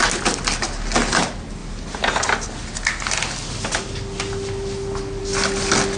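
Scattered light clicks and knocks of cups and a coffee machine being handled at a kitchen counter, with a steady low hum coming in about three and a half seconds in.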